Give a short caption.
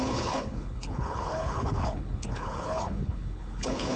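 Venturo 5,000-pound truck crane's hydraulic power unit running as the boom is operated: a steady mechanical whine with a rattle.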